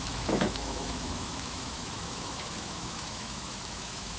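Whiting and salmon sizzling in oil on a hot Blackstone propane griddle: a steady hiss, with one brief louder sound about half a second in.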